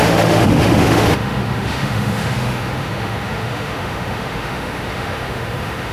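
A loud engine rumble with a low steady hum cuts off abruptly about one and a half seconds in. It gives way to quieter, steady outdoor background noise with distant road traffic.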